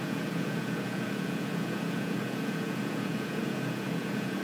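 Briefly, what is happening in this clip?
Steady low machine hum with a faint hiss.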